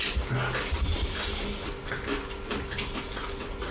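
Close-miked eating sounds of people eating fried pork ribs with their hands: chewing, lip smacks and small wet mouth clicks. There are a few soft low thumps in the first second and a half, then quieter scattered clicks.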